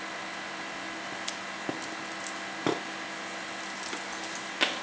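Handling noise of a computer power supply's cable bundle and plastic connectors being moved in the hands, with three brief knocks about one and a half, two and a half and four and a half seconds in, over a steady hum.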